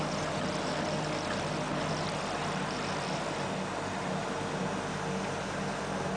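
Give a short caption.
Automatic printing-plate (cliché) washing machine running: a steady motor hum with the noisy churn of its rotating brush rollers.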